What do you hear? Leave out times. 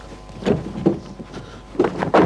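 A series of thuds and knocks.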